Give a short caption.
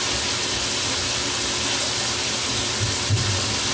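Bacon sizzling steadily in a large frying pan, with a few faint knocks.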